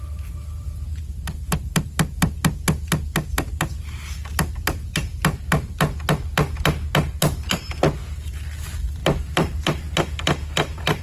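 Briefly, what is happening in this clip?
Hatchet poll hammering nails into willow poles.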